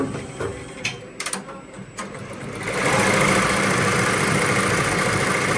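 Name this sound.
embroidery machine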